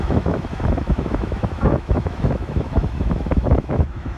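Running noise heard inside a moving JNR-type 115 series electric train: a steady low rumble from the wheels and car body, with dense, irregular knocks and rattles.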